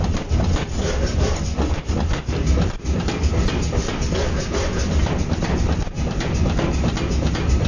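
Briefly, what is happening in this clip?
Metalworking machinery running with a loud, continuous rattling clatter of rapid, irregular knocks.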